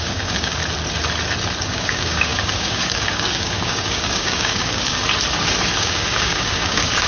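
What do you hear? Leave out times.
Coated chicken pieces deep-frying in hot oil in a stainless steel saucepan.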